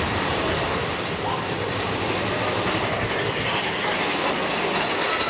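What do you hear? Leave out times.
Big Thunder Mountain Railroad mine-train coaster cars rolling along the track: a loud, steady rattle and rumble of wheels on rail.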